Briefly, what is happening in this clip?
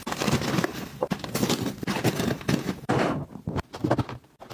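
Packaged goods being handled up close: paperboard boxes and plastic packets unpacked, set down and slid into place in a plastic bin and on shelves. It comes as a dense, irregular run of taps, thunks, scrapes and crinkles.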